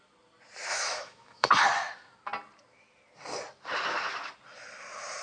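A child's harsh, wheezing breaths and gasps through the mouth, half a dozen separate bursts with the loudest about one and a half seconds in: a reaction to the burn of hot Takis chips.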